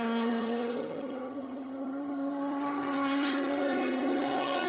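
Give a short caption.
Lola T92/10 Group C car's Judd GV10 3.5-litre naturally aspirated V10 racing engine running hard on track, its pitch climbing as the car accelerates.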